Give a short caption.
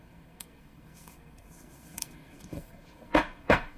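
Trading cards being slid into plastic card sleeves, heard as quiet plastic rustling and small clicks.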